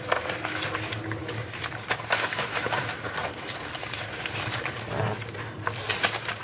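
A rolled diamond-painting canvas and sheets of paper being unrolled and handled, rustling and crackling in short bursts. Faint low cooing is heard in the background, like a pigeon's.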